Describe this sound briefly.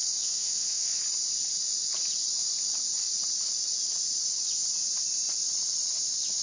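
Steady, high-pitched insect chorus buzzing without a break, with a few brief faint clicks and rustles.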